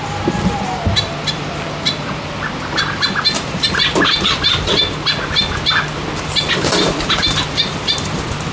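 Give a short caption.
A kākā's bill clicking and crunching on food held in its foot.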